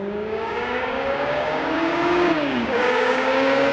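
Motorcycle engine accelerating, its pitch climbing steadily, then dropping for an upshift about two and a half seconds in and climbing again.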